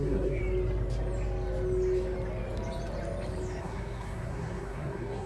Soundscapes > Indoors
Space, Birds, Urban, Birds and Voices - Biennale Exhibition Venice 2025
Space, birds, urban, voices and birds Sound recorded while visiting Biennale Exhibition in Venice in 2025 Audio Recorder: Zoom H1essential